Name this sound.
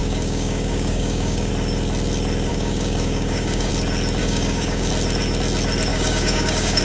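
model steam engine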